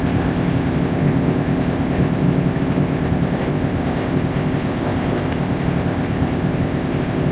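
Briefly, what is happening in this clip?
Chicago 'L' rapid-transit train running at steady speed along the elevated structure, heard from inside the car: a loud, continuous rumble of wheels on rail.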